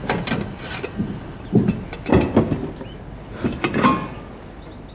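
Kitchen clatter: a scattered series of light knocks and clinks of crockery and utensils, a couple ringing briefly.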